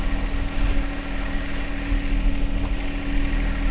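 Kubota diesel engine of a Bobcat E35i mini excavator idling steadily, heard through its open engine compartment, with a deep even rumble.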